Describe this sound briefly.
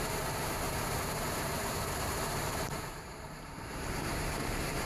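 Steady background noise, an even hiss and rumble with no engine note.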